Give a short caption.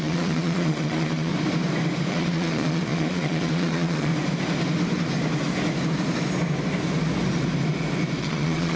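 Freight train of container wagons rolling past on the rails.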